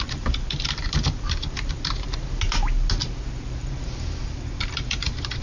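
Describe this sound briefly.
Typing on a computer keyboard: irregular runs of key clicks.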